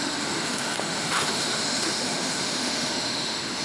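Steady outdoor background drone, with one short sharp click about one and a half seconds in.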